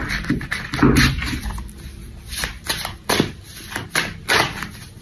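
Tarot cards being handled and drawn from the deck: a faint series of short flicks and taps at irregular intervals.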